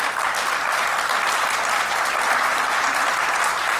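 Audience applauding steadily in a hall.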